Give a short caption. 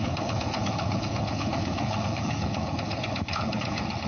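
Tractor engine running steadily and loud, with a strong low drone.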